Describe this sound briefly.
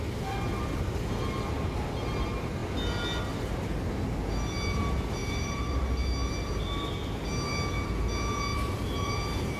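Steady low diesel rumble of idling heavy vehicles at a ferry's loading ramp, the nearest a Scania coach standing beside the ramp.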